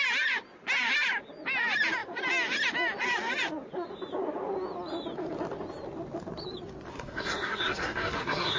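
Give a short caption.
Humboldt penguins braying: runs of harsh, honking calls in quick pulses.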